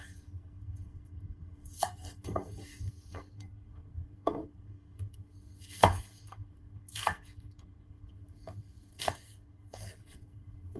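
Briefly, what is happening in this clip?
Kitchen knife cutting shallots on a thick wooden chopping block.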